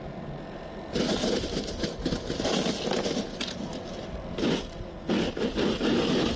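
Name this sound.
ice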